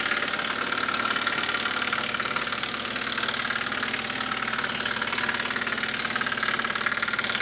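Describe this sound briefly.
Tractor-PTO-driven OXXN OX-8100 wood chipper running and chipping a branch drawn in by its hydraulic power-feed rollers, over the tractor's engine.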